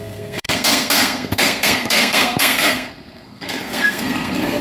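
A hammer striking repeatedly on a hard surface: a quick run of blows about four a second for about two seconds, then it stops.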